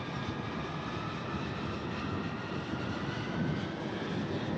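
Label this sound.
jet engine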